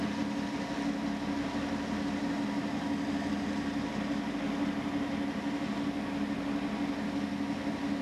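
A passenger ship's engine running steadily while the ship is under way, a constant drone with a strong low hum.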